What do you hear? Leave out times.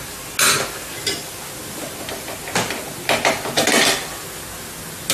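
Scattered clicks and knocks of hands working on a desktop PC's sheet-metal case as the power supply is fastened in and handled.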